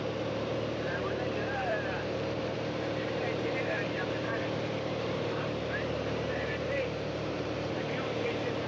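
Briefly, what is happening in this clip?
Light aircraft's engine and propeller droning steadily in flight, heard from inside the cabin, with a steady hum of several fixed tones.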